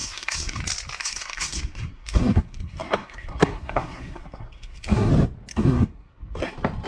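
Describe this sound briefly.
A hand rubbing and pressing a sheet of paper flat over wet spray paint: papery rustling and scuffing, with a few dull thumps of handling.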